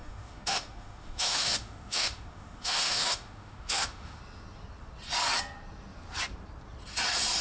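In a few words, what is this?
aerosol spray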